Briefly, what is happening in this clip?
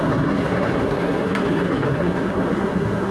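ER2R electric trainset pulling away.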